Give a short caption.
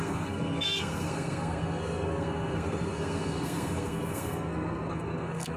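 Heavy diesel engines of an excavator and a loaded dump truck running steadily.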